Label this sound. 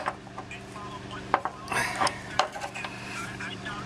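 wrench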